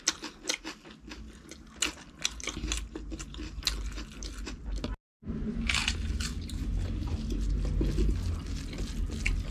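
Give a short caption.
Close-up eating sounds: wet chewing and smacking of rice and curry eaten by hand, with sharp crunches of fried papad being bitten.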